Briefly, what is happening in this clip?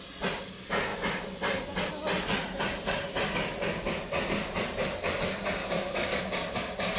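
Darjeeling Himalayan Railway B-class narrow-gauge steam locomotive working past.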